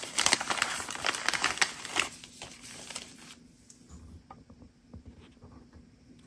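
Plastic packaging crinkling as a package is opened and handled, with dense rustling for about four seconds, then a few faint clicks and ticks.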